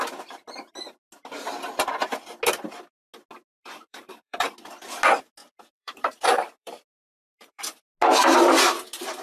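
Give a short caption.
Plywood panels being handled on a table saw and workbench: irregular knocks, clunks and scrapes of wood set down and slid about.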